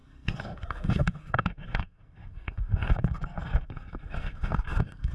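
Handling noise on a small action camera: irregular knocks, scrapes and rubbing against its microphone as it is swung around, over a low rumble, with a brief lull about two seconds in.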